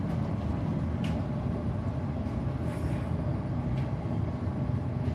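Steady low rumble of a glassblowing studio's gas-fired furnace and propane glory hole with its blower running, with a few faint taps over it.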